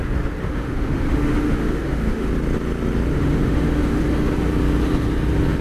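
Royal Enfield Interceptor 650's 648 cc parallel-twin engine running steadily through its aftermarket exhausts at highway cruising speed, heard from the rider's seat, with a constant drone and no change in revs.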